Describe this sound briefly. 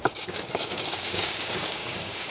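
Aluminium foil being pulled from its box and crinkled.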